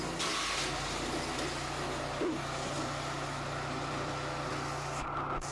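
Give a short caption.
Small petrol engine running steadily, driving a grass chopper (forage cutter) while a long stalk is fed in and cut.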